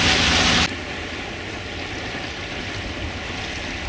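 Sailboat motoring: a loud rush of water from the wake over a steady engine hum. Under a second in it cuts off suddenly to a much quieter, even wash of water and wind as the boat sails.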